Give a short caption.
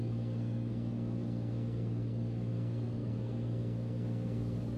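Steady drone of a Beechcraft A36 Bonanza's piston engine and propeller, heard inside the cabin in cruise.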